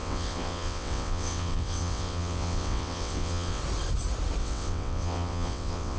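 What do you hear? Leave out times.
Tram running along its rails: a steady heavy rumble with repeated clicking of the wheels over rail joints, and a couple of brief squeals.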